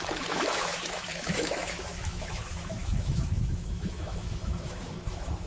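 Small waves washing and trickling over rocks in shallow water at the shoreline: a hissing wash about half a second in, then lower, duller surges of water.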